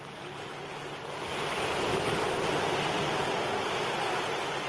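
Motorboat towing an inflatable banana boat across the water: a rush of water and wind over a low engine hum, which swells about one and a half seconds in as the boat comes closer.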